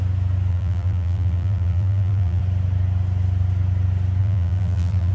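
Engine idling with a steady, unchanging low drone.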